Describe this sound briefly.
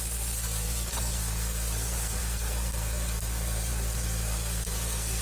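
Garlic, onion and chicken sizzling in hot oil in a nonstick wok, with a spatula scraping and clicking against the pan now and then.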